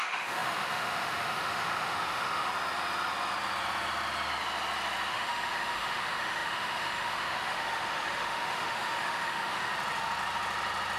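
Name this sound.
motorcycle engine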